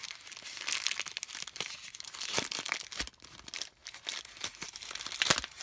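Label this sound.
paper wrapper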